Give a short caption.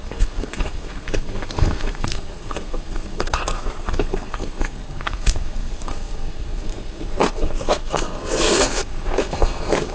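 Close-miked eating sounds: chewing and crunching a mouthful of bibimbap and kimchi, with many small wet clicks and the spoon tapping and scraping the stainless steel mixing bowl.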